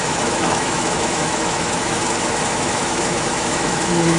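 Steady mechanical hum with hiss, unchanging throughout, with no distinct knocks or clatter.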